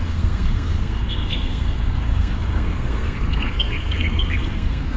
金峰鄉介達國小, 台東縣 - birds sound
birds sound, Sports field in school
Jinfeng Township, 東64鄉道, 14 March 2018, ~15:00